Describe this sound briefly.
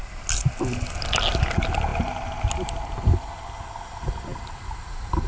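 Underwater recording.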